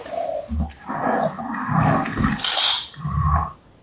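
A person's wordless vocal sounds, uneven and breathy, with a couple of dull thumps and a sharp click about two-thirds of the way in.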